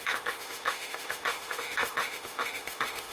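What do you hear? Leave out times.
A rolling pin rolling out flour-dusted stuffed dough on a wooden rolling board.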